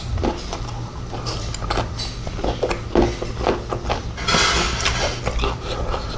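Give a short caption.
Close-up crunching and chewing of crisp raw green mango, with many irregular sharp bites and wet mouth sounds.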